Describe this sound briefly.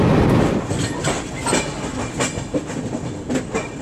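Passenger train wheels on the track, heard from an open coach door.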